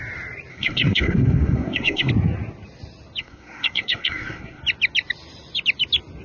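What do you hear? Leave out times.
Chicken chick peeping, high short peeps in quick runs of two to four, on and off throughout.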